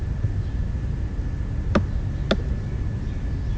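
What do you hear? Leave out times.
Computer mouse clicking: six sharp single clicks at irregular spacing, the last one faint. Under them runs a steady low background rumble with a faint steady high whine.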